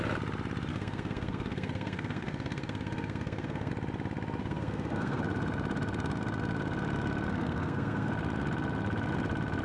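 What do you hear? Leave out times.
Single-cylinder Kubota ZT diesel engines of two-wheel walking tractors chugging steadily under load while pulling cage wheels and a harrow through a rice paddy. The engine note jumps to a different pitch a few times as one tractor gives way to another.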